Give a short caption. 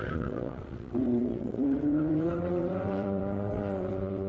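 Small sports car, a Lotus Elise, driven hard: the engine revs up and down with brief tyre squeals in the turns.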